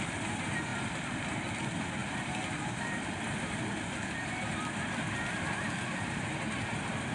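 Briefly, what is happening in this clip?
Balkar combine harvester with a maize cutter header running steadily while harvesting standing maize: a loud, even machine drone of engine and threshing gear with no change in pace.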